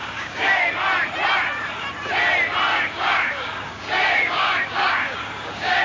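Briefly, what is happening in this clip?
A large crowd of protesters shouting together in unison, the chant coming in short, repeated rhythmic bursts.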